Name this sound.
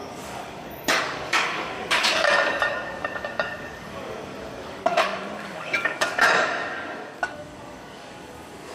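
barbell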